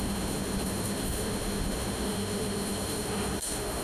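Steady low room hum with a single sharp click about three and a half seconds in.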